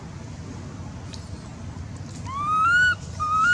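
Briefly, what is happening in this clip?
Young macaque crying.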